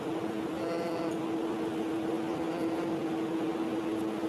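A steady motor drone: one constant tone over a noisy rumble, growing a little louder.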